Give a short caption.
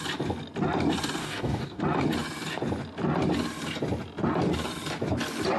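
15 hp Superior stationary oil-field engine running slowly.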